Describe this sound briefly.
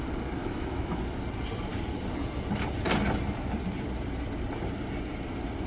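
Kobelco hydraulic excavator's diesel engine running steadily under load as it digs soil and loads a dump truck. A few sharp knocks ring out over it.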